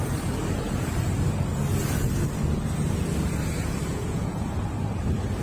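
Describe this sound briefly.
Outdoor road traffic: a steady rush of cars passing, with low engine hum swelling and fading several times, mixed with wind noise on the microphone.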